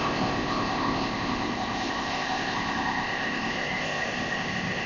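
Odakyu 8000 series electric commuter train running along the track, with a steady rolling noise and a high whine held throughout.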